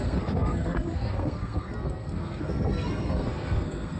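Wind buffeting the microphone of a phone riding on a moving fairground ride: a loud, fluctuating low rumble of rushing air.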